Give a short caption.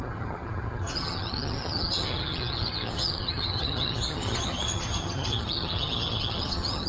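Splendid parakeet (scarlet-chested parrot) twittering.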